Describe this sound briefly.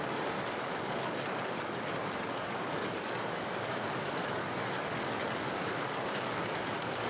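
Heavy rain falling steadily on corrugated metal roofs and leaves, a dense, even hiss with no thunder.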